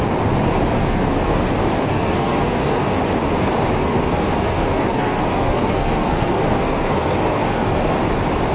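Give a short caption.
Flash-flood water rushing and churning in a steady, unbroken stream.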